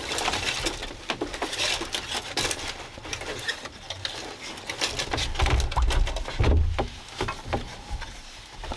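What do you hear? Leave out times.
Thin bamboo strips rustling and clicking against one another as they are woven by hand into a flat mat.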